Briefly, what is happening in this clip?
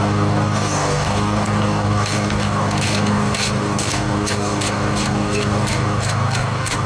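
Socket ratchet clicking in quick, irregular runs as a bolt is driven down to hold the fan shroud to the radiator, over a steady low hum.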